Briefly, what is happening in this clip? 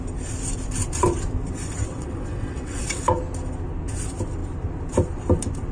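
A Chinese cleaver slicing a pear on a wooden chopping board: crisp cutting through the fruit's flesh.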